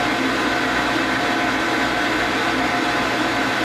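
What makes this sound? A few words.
metal lathe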